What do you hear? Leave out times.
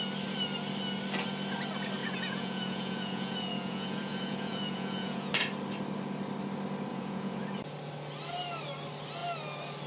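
Handheld electric power tools running on a large hardwood slab, working its edge. The motor pitch wavers up and down as the tools are pushed along the wood, and a few sharp knocks are heard.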